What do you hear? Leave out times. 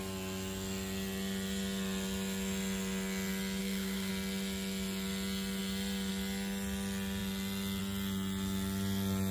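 Stepper motors of a TimSav CNC foam cutter driving the gantry.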